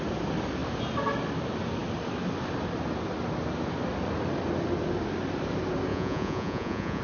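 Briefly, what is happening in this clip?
Steady city street traffic noise heard from above, with a murmur of voices and occasional short horn toots.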